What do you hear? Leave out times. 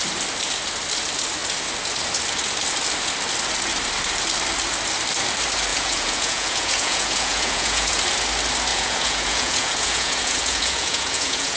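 Steady rain.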